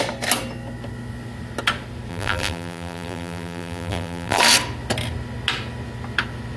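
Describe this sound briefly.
Mechanical clunks and clicks from a vintage Zenith VCR's piano-key transport buttons.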